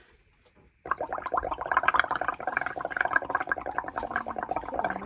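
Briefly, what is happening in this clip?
Air blown through a straw into a tray of orange bubble-painting paint mixture.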